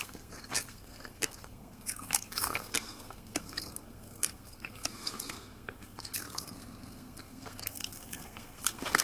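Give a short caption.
Eating up close: chewing, with chopsticks clicking and scraping in a plastic bento box, heard as many irregular sharp clicks.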